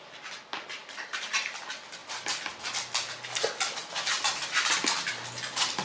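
Close, wet chewing and mouth smacking of a man without teeth gumming a sushi bowl of rice, salmon, tuna and vegetables, a rapid run of small clicks and smacks. A spoon scrapes and clicks in the bowl.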